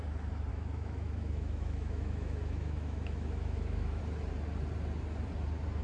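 Steady low rumble of city street traffic, with a faint short click about three seconds in.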